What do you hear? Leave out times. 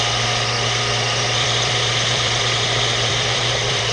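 Suzuki GSX-R750 K5's inline-four engine running at a steady cruise on the move, its low steady note under a constant rush of wind and road noise, heard from a camera mounted on the bike.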